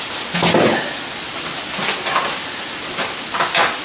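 Cardboard box being opened by hand: a sharp cardboard knock about three quarters of a second in, then a few softer scrapes and knocks as the flaps and cardboard packing are handled.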